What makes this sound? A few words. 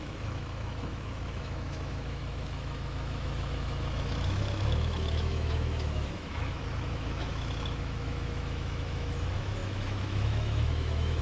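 backhoe engine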